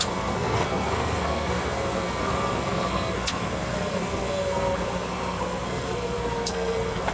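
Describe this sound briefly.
Semi-truck's diesel engine running and road noise, heard inside the cab while driving.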